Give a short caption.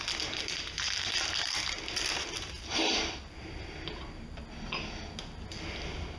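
Packaging of a new ball bearing crinkling and rustling as it is unwrapped by hand.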